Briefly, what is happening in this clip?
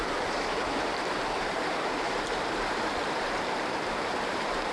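A river running high after rain, its current rushing steadily over rocks and riffles.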